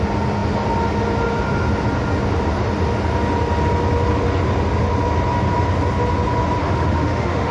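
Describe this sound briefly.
Interior of an MTR M-Train electric metro car running along the line: a steady low rumble of wheels and running noise.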